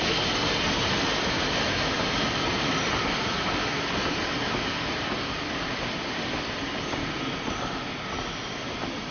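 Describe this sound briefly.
Narrow-gauge steam train passing and drawing away.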